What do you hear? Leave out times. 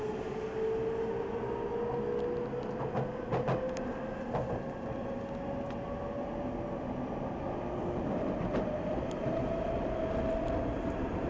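Nankai electric train picking up speed, heard from inside the carriage.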